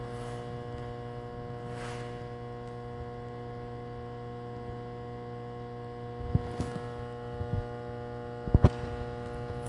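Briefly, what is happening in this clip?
Steady electrical mains hum, broken by a karate practitioner's sharp, forceful breaths with her strikes in a kata.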